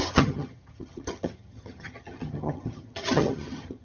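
Cardboard box being handled and opened, its flaps rustling and scraping in a few short bursts, the loudest near the start and about three seconds in.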